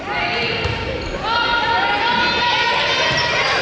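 Athletic shoes squeaking repeatedly on a hardwood gym floor as volleyball players move during a rally, with many short high squeaks overlapping and building in the second half, in a reverberant gym.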